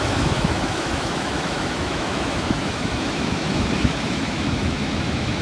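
Strong, sudden wind blowing hard through palm fronds and shrubs: a steady rushing noise with an uneven low rumble underneath.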